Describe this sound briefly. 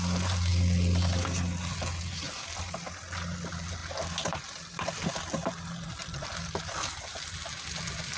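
Chicken pieces stirred with a wooden spoon through thick red sauce cooking in an aluminium pot: a soft sizzle, with a few sharp knocks of the spoon against the pot.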